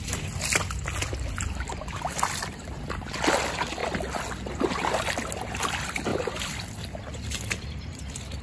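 Footsteps through waterlogged grass and mud, with a boot sloshing through a muddy puddle of floodwater for a couple of seconds around the middle.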